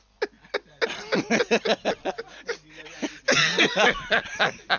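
A few short clicks, then a person laughing in broken bursts with coughs mixed in.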